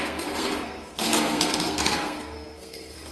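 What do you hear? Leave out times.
Plastic craft pieces handled and set down on a table by gloved hands.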